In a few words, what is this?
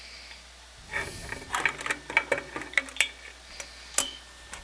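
wrench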